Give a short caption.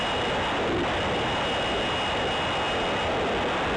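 Electric motor and propeller of a radio-controlled model airplane, heard from a camera on board: a loud, high, steady whine over rushing wind noise, its pitch stepping up and down as the throttle changes.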